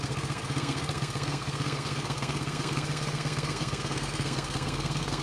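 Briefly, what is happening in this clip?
1948 Royal Enfield J2's single-cylinder engine running as the motorcycle is ridden at low speed, with a steady engine note.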